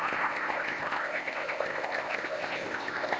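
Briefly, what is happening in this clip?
Small brook running beneath snow cover, a steady trickling and gurgling of water through openings in the snow.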